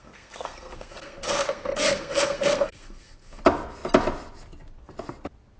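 Rasping and rubbing as a metal side bracket is fitted by hand to an ECU case, followed by two sharp knocks a little past the middle.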